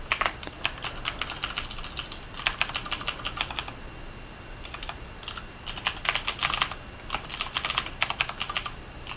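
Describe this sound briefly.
Computer keyboard typing in quick runs of keystrokes, broken by short pauses.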